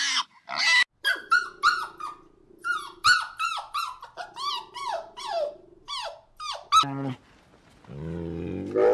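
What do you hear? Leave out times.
Wild boar piglets squealing and squeaking in many short calls, several falling in pitch, with lower grunts under some of them. Before them there is a low steady underwater rumble.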